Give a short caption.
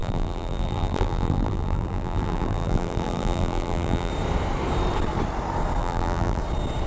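Motorcycle riding through city traffic: a steady low rumble of engine and road noise.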